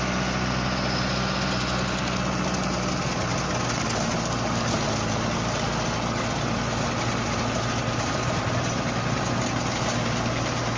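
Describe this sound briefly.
Mahindra Arjun Novo 605 DI-i tractor's 57 HP diesel engine running steadily under load at creeper speed, driving a rotavator tilling through soil and cut branches.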